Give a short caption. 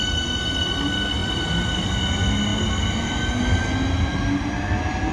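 Southeastern Class 465 Networker electric multiple unit starting away from the platform.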